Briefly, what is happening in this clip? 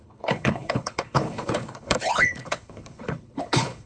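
Hard plastic knocks, clicks and rattles as a large plastic Thomas the Tank Engine toy is handled.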